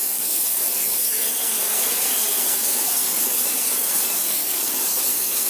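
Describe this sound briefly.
Pressure washer's high-pressure water jet hissing steadily as it sprays onto a backhoe loader's tyre and bodywork.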